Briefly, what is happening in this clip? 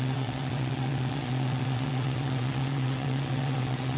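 Aerobatic monoplane's piston engine and propeller running steadily at a constant pitch, heard from inside the cockpit along with airflow noise.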